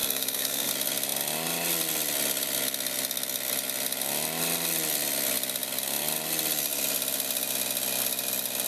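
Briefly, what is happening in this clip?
Small single-cylinder two-stroke engine running on the bench, its crankshaft seal leaking fuel mixture.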